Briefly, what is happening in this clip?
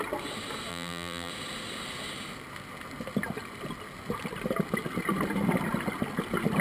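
Scuba diver's breathing through an open-circuit regulator underwater.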